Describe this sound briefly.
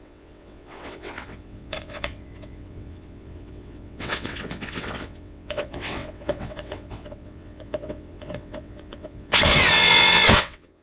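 Metal parts of a hammer drill being handled and fitted together, clinking and knocking.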